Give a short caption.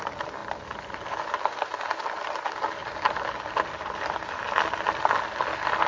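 Cicadas buzzing in the roadside vegetation.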